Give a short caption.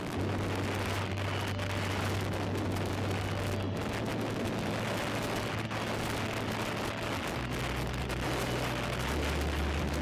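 Onboard sound of a KTM 450 enduro motorcycle being ridden along a gravel track, with wind rush and tyre noise over the single-cylinder four-stroke engine's low drone. The drone holds steady and drops and rises in pitch a few times, as with gear changes.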